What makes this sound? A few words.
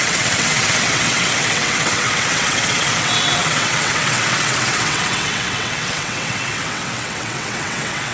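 traffic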